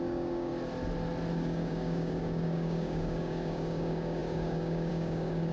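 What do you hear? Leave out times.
Twin Yamaha 200 outboard motors running at speed, a steady engine note that shifts slightly in pitch a few times, over the rush of water from the wake.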